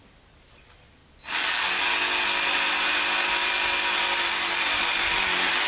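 An electric motor runs steadily under load for about four and a half seconds, starting abruptly about a second in and stopping abruptly near the end, with a dipping pitch just before it stops.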